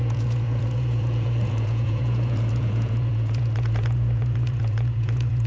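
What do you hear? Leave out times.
A steady low drone held on one pitch, with faint crackles and ticks over it.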